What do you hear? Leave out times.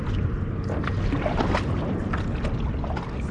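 Water lapping and slapping against the hull of an outrigger canoe on open sea, in many small irregular splashes, with a low wind rumble on the microphone.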